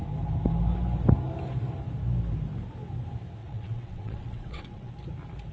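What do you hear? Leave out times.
Car cabin road and engine rumble while driving slowly in traffic.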